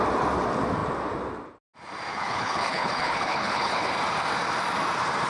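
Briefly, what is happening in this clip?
Airbus A330-200's twin jet engines at takeoff thrust.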